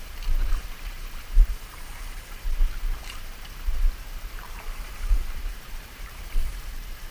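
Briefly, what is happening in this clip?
River water lapping and knocking.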